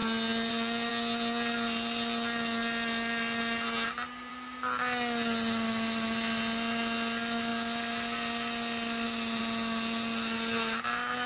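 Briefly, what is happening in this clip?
Handheld rotary tool with a mounted grinding stone, its motor whining steadily as the stone grinds and smooths the aluminium exhaust port of a two-stroke chainsaw cylinder.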